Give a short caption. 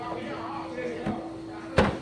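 A heavy long-bladed knife chopping down through a chunk of giant grouper onto a thick wooden cutting board.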